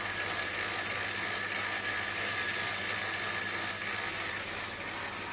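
A semi-automatic two-roller noodle-making machine running with a steady hum.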